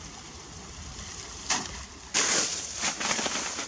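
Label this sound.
water splash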